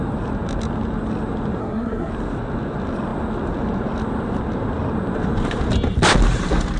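Steady road and engine noise inside a moving car, then a sudden loud crash about five and a half seconds in as the car collides with a car pulling across in front of it. A second, smaller knock follows near the end.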